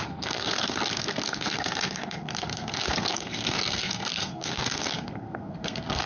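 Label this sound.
plastic wrapper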